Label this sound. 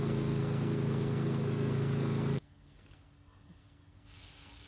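frying food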